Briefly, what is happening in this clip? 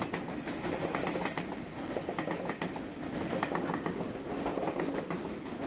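Level-crossing warning signal ringing steadily while a KiwiRail DL class diesel-electric locomotive approaches, its engine rumble growing.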